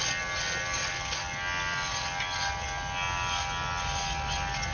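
Electric hair clippers buzzing faintly and steadily while cutting a man's hair.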